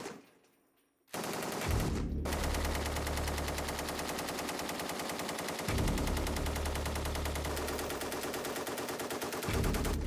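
SAR 762 MT 7.62×51 mm NATO belt-fed machine gun firing long, sustained bursts of fully automatic fire, a rapid, even rattle of shots. The fire starts about a second in and runs on until just before the end.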